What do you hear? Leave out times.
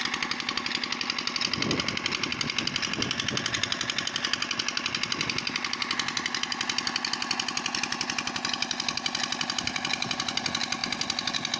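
A small stationary engine driving a tube well pump, running steadily with a fast, even knocking beat, mixed with water gushing from the outlet pipe.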